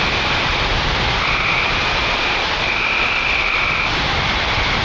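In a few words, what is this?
frog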